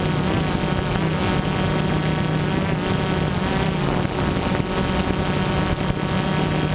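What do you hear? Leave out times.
DJI Phantom quadcopter's electric motors and propellers running at a steady pitch as it hovers, heard from the GoPro mounted on the drone itself: a loud, even, many-toned whine.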